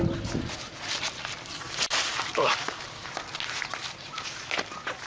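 A large, thin sheet of freshly baked lavash being peeled off a foil-wrapped hot grill lid and handled: scattered light crackles and rustles of the dry bread and foil, with some movement noise.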